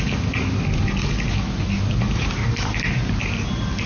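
A cat chewing and crunching small dried fish, with irregular sharp crunches about twice a second.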